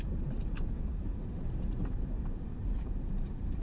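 Car driving slowly on a gravel road: a steady low rumble of engine and tyres, with scattered sharp clicks of stones under the tyres.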